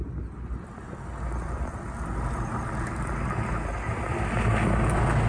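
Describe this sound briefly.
A small kei truck approaching on the road.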